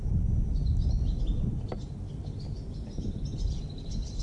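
Small birds chirping in short, scattered high notes over a steady low rumble.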